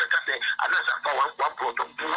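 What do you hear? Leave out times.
Speech only: a person talking without pause.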